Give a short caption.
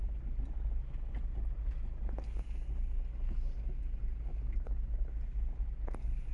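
Toyota Land Cruiser creeping through waterlogged mud, heard from inside the cabin: a steady low engine and driving rumble with a few scattered knocks.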